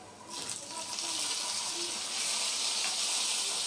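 Sliced bitter gourd tipped into hot oil in a kadai, setting off a loud sizzle about half a second in that swells and then holds steady.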